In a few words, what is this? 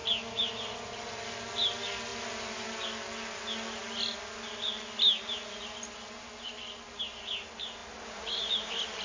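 buzzing hum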